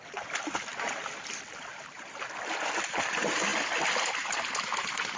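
A Labrador swimming, then wading out through shallow lake water. The splashing grows louder from about halfway, with sharp splashes near the end.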